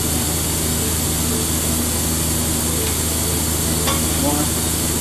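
Stick-welding arc sizzling and crackling steadily as worn metal is built up with weld, over a steady low electrical hum.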